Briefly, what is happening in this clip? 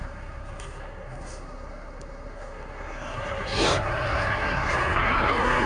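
Compact tractor engine running steadily while its front loader lowers a load.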